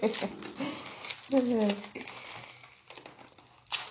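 Packing tape and wrapping crinkling and crackling in scattered bursts as a heavily taped parcel is worked open by hand, with a sharp click near the end. A short falling voice sound comes about one and a half seconds in.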